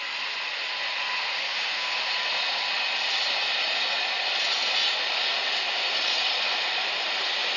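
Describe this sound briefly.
Container freight train passing, hauled by a Bombardier Traxx DC3 E494 electric locomotive.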